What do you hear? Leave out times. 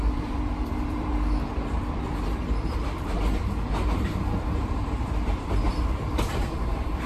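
MF77 metro train heard from inside the car while running: the steady rumble of steel wheels on the rails under the traction motors' hum.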